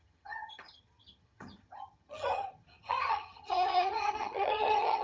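A little girl laughing: a few short high squeals at first, then a long, loud run of high-pitched laughter from about two and a half seconds in.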